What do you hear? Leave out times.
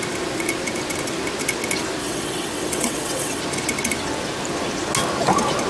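Scattered sharp metallic clicks and taps of a soldering iron and small tools against a speaker's frame and solder terminals while its lead wires are desoldered.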